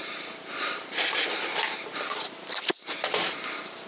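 Scratchy rustling and handling noise close to the microphone, with a string of sharp clicks, the loudest about three seconds in.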